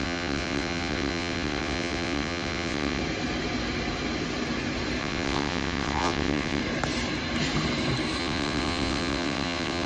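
Steady low background hum of room noise, with a few faint clicks about five and a half and six and a half seconds in.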